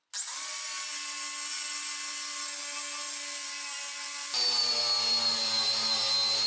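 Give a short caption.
Angle grinder fitted with a green non-woven abrasive disc, running against the steel blade of a cleaver.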